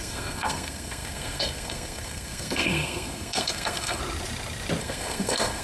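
A ratchet wrench clicking slowly and unevenly as it works a transfer case mounting bolt, a few separate clicks with pauses between.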